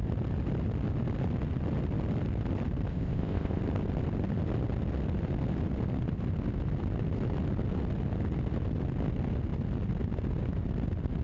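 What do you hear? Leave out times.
Honda Varadero V-twin motorcycle riding at a steady cruising speed: a constant low engine drone mixed with wind rush on the microphone, with no gear changes or revving.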